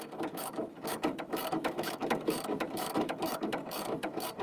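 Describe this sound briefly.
Ratchet wrench clicking in quick runs as 9/16-inch nuts are tightened onto bus bar terminal studs.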